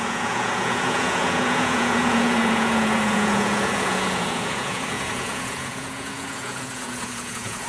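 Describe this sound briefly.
Mercedes-Benz 190 saloon driving along a road.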